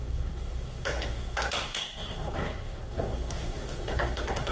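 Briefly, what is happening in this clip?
Hand ratchet on a long extension clicking in short runs as the bolts holding the Lineartronic CVT valve body are unscrewed.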